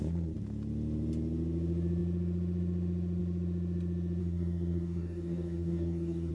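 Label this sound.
car engine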